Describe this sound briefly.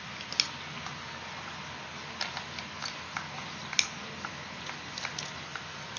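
A cat crunching large pieces of dry kibble: irregular crisp crunches and clicks, with the odd louder crack, over a steady low hum.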